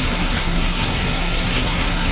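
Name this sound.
tractor engine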